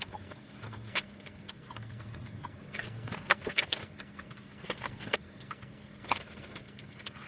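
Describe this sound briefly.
Masking tape being peeled and pulled off a freshly painted motorcycle fuel tank: faint, irregular crackling and ripping, with a low steady hum underneath.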